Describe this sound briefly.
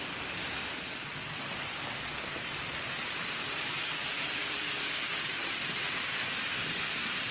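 Model freight train's wagons rolling along the layout track: a steady, even rolling noise.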